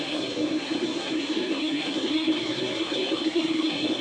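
Metal lathe running under a turning cut, the tool peeling a continuous chip off the spinning workpiece. A steady hum with a steady higher whine above it, unchanging throughout.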